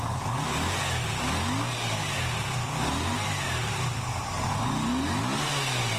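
2008 Yamaha V Star 250's air-cooled V-twin engine running and being revved several times, the pitch rising and falling back toward idle between blips. The engine revs up freely and cleanly.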